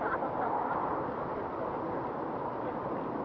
Epping Forest, Wanstead Flats, London, UK - Geese/Ducks at Wanstead Flats
Sun is setting, families etc enjoying the evening; geese (100s of them) and ducks swimming, some swans. Lots of flies/water insects in and around the waters edge. Getting some funny looks, a few questions asked..
Thanks